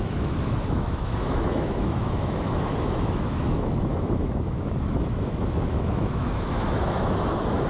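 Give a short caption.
Strong wind buffeting the microphone, heaviest in the low end, over waves breaking and washing against the granite jetty rocks.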